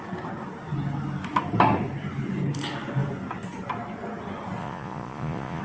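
A handful of faint, scattered clicks from a computer mouse being used to navigate a file dialog, over low background noise.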